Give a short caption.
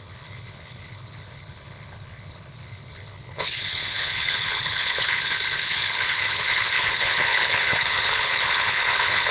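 Oil sizzling in a pan as garlic, green chillies, ginger and red chilli flakes fry.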